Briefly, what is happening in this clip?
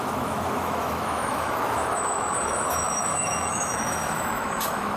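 Street traffic noise.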